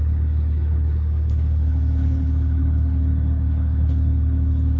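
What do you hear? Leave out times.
A steady low engine hum, like an engine idling, holding one even pitch with no change in speed.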